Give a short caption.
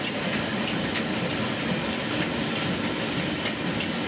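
Belt-driven band sawmill powered by an old diesel engine, running steadily while the blade cuts through a log: a constant machine drone under a steady high hiss.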